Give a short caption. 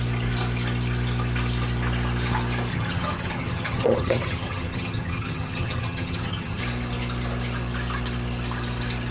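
Fish tank running: a steady low hum from the aquarium pump with faint dripping and bubbling water from the filters.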